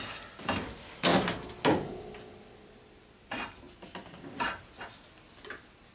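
Finned S&S big-bore motorcycle cylinder knocking and scraping against the honing machine's mandrel and stones as it is slid along by hand: a handful of sharp metal clunks, the loudest in the first two seconds, one ringing briefly, then lighter knocks.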